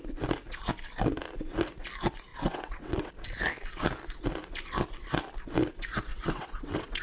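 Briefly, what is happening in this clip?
A person biting into and chewing chunks of hard frozen ice, close to a clip-on microphone: continuous rapid crunching and cracking with no pauses.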